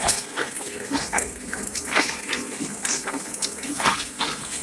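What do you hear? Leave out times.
Ryobi 3200CD sheet-fed offset press running.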